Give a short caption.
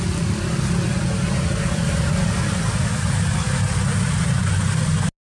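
Steady low outdoor rumble, loudest in the bass, with no distinct pitch.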